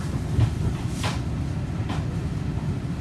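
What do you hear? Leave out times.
Seibu 40000 series commuter train running, heard from inside the car: a steady low rumble of wheels and running gear.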